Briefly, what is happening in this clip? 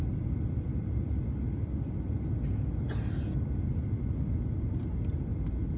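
Airliner cabin noise on the descent into landing: the jet engines and rushing air give a steady, loud, low rumble, heard from a window seat.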